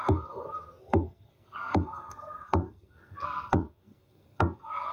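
Kitchen knife slicing through peeled hard-boiled eggs and knocking sharply on the cutting board, about one cut a second. Between the cuts, hens cluck in short repeated calls.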